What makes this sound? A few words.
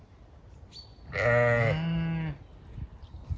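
sheep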